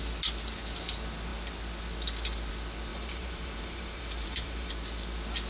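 Small scattered clicks and taps of a circuit board and capacitor leads being handled as new capacitors are pushed into the board and their leads bent over, with one sharp click about half a second in, over a steady low hum.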